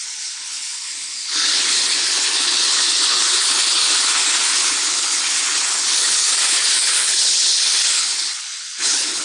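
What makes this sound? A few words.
steam locomotive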